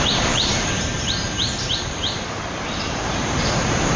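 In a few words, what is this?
stream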